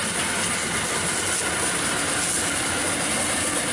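Yanmar rice combine harvester running as it cuts rice: a steady, loud drone of its diesel engine and working machinery.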